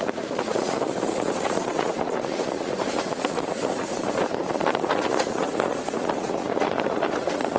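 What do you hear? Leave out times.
A train running along the track, heard from an open carriage window: a steady rattle and rumble of wheels on the rails with wind rushing past.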